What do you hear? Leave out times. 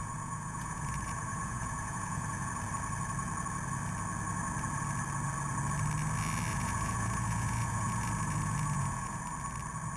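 Single-engine Cessna's piston engine and propeller, heard from inside the cockpit while taxiing on grass. Engine speed falls and rises with the throttle.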